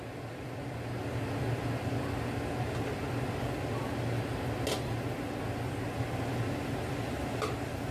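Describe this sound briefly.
Metal spatula clanking and scraping against a large metal wok in irregular strokes while stirring garlic frying in oil, with a steady sizzle underneath.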